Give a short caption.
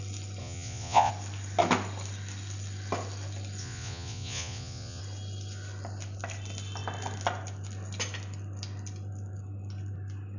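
Mustard seeds sizzling and crackling in hot coconut oil in a clay chatti, with scattered sharp pops and clicks.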